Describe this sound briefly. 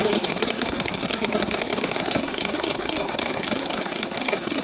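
Embroidery machine stitching.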